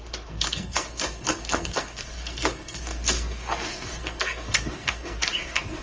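Close-miked eating: a person chewing food, a quick irregular run of crisp crunches and clicks, several a second.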